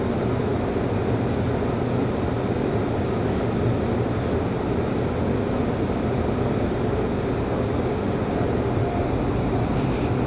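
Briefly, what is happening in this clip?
Inside a Scania Citywide LF articulated low-floor city bus, a steady low drone of the running bus, heard close to the articulation bellows.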